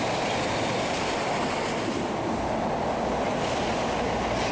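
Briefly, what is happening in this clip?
Continuous rumble and clickety-clack of a train running on the rails.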